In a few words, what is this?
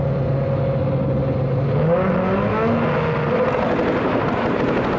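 race car engines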